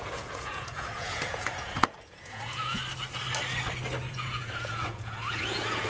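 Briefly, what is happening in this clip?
Traxxas Rustler XL-5 RC truck's electric motor whining up and down in repeated bursts as the throttle is worked, with its tyres running over dirt and dry leaves.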